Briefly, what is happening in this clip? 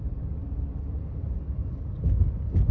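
Low road and engine rumble inside the cabin of a moving Renault Duster.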